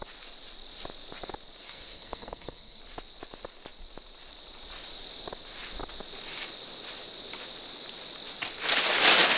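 Irregular crunching steps in dry fallen leaves, over a steady high-pitched tone. About nine seconds in, a loud rustling noise lasts about a second and cuts off suddenly.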